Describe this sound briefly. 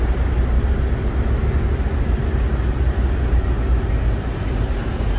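City road traffic: the steady low rumble of buses and cars running past.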